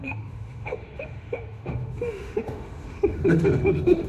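Laughter: a quick run of short "ha" sounds beginning about two and a half seconds in, preceded by a few faint clicks.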